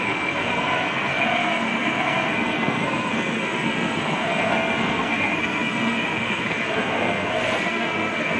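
CNC machine running a machining cycle behind its closed enclosure door, with coolant on the glass: a steady mechanical hiss and hum with a faint, steady high whine.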